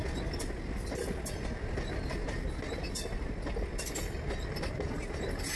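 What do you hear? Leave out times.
Indian Railways passenger coaches rolling past close by with a steady rumble, the wheels clicking and clattering over rail joints.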